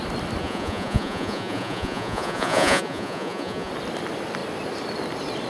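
Steady outdoor background hiss in the open air, with a brief louder rush of noise about two seconds in and a couple of faint knocks.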